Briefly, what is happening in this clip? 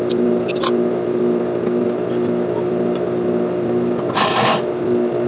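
Juki industrial sewing machine motor humming steadily while the machine stands ready.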